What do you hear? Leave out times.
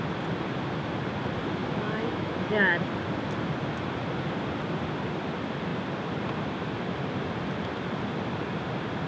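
Steady rushing of running water, with a few faint clicks of a chef's knife cutting through steak onto a wooden board.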